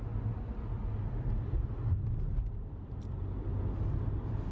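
Road noise inside the cabin of a car driving at speed: a steady low rumble of tyres and engine.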